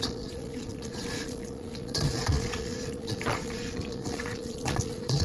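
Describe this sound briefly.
Wet squishing and scattered small clicks of hands rubbing seasoning into small raw fish in a perforated stainless steel bowl, with a steady low hum underneath.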